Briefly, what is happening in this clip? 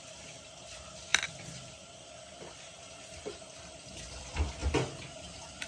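A spoon clicking and scraping as hollowed zucchini is stuffed with a rice-and-herb dolma filling.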